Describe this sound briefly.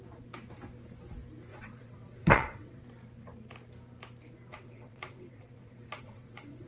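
Chef's knife being forced through the hard rind of a spaghetti squash: a run of small cracking clicks as the blade works in.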